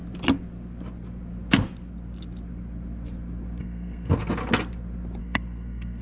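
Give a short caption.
Light metal clicks and clinks from the Allen screws and aluminum mounting block of a starter being handled and turned, over a steady low hum.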